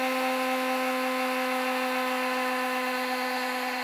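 Homemade Rodin-coil pulse motor running on its charged capacitors with the battery disconnected: the pulsed coil and spinning magnet rotor give a steady pitched hum with several overtones.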